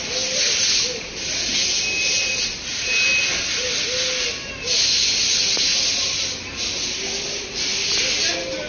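Aerosol tyre sealant-inflator can discharging through its hose into a flat tyre's valve, a hiss that comes in spells of one to two seconds with short breaks between. The can's gas is pushing sealant and pressure into the deflated tyre.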